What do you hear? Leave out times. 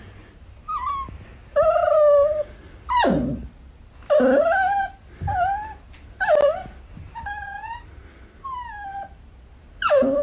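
Miniature dachshund puppy giving a string of about nine high-pitched yips and whines, some drawn out and bending up and down in pitch, a few of them short sharp barks.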